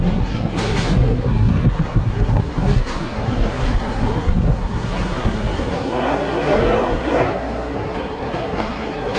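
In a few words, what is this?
train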